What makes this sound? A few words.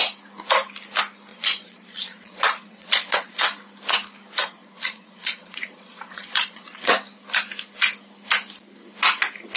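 slime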